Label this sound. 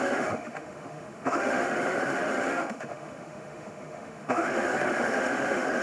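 sewing machine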